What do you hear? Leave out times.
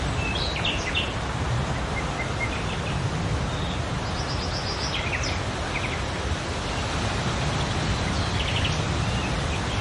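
Songbirds chirping and calling in short scattered bursts over a steady rustle of leaves in the wind.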